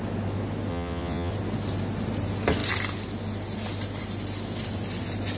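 Steady hum of kitchen equipment under counter handling noise: one sharp knock a little under two and a half seconds in and a few lighter clicks later, as bottles are handled.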